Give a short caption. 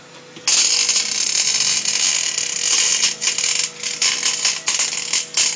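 MIG welding arc crackling and sizzling as wire from a Miller S-22P12 constant-speed wire feeder burns into the steel.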